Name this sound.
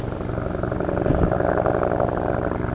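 engine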